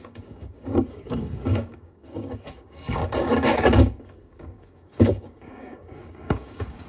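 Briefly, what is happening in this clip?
Sulcata tortoise scraping and knocking its shell against a plywood wall: irregular scrapes with a few sharp knocks.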